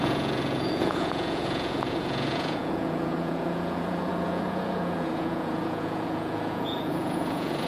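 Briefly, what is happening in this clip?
Alexander Dennis Enviro200 single-deck bus heard from inside the saloon while driving.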